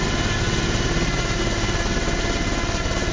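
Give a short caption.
Ultrasport 496 ultralight helicopter running with its main rotor turning as it lifts into a low hover: a loud, steady engine and rotor drone with many even tones.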